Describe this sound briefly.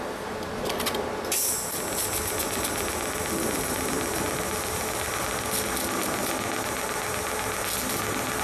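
TIG welding arc on a cast iron part, melting in a cast iron filler rod.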